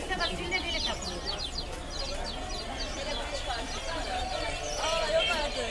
Istanbul Galata passage market: chirping toys
27 June 2008, 00:21